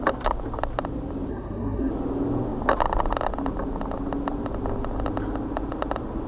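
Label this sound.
car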